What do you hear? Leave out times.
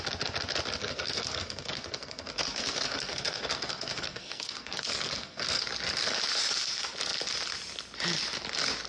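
Plastic bag of shredded mozzarella crinkling and rustling as the cheese is shaken and poured out of it, stopping and starting several times.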